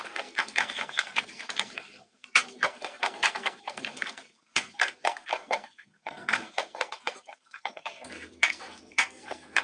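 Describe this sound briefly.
Close-miked chewing and crunching of a hard, crisp food: rapid dense crackles and crunches, broken by a few short pauses.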